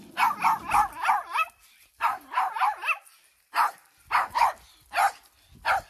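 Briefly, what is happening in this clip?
Small dog barking in quick runs of sharp yaps.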